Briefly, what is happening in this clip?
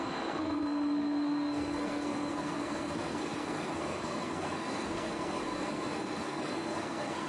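LPG cylinder trimming and polishing machine running, a steady mechanical whir with a thin high whine as its head spins on the cylinder.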